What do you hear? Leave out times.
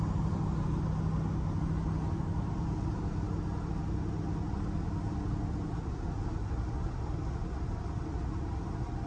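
Ford Coyote 5.0 V8 in a 1967 F100 pickup cruising at road speed, heard from inside the cab with tyre and road noise.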